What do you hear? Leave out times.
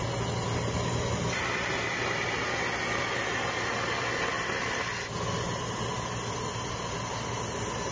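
Road-marking machine's engine running steadily.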